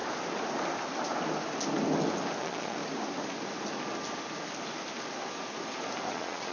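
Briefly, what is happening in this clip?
Rain falling steadily during a thunderstorm, with thunder rumbling again and again over it.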